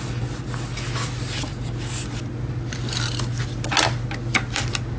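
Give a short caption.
Paper photo prints and washi tape sliding and rustling softly on a notebook page as they are pressed into place.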